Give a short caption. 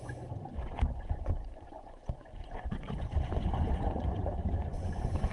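Diver breathing underwater through a full-face mask.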